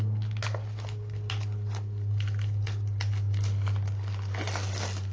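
Scissors snipping and plastic wrapping crinkling and tearing as a pack of paper journaling cards is cut open and unwrapped, with scattered sharp clicks. A steady low hum runs underneath.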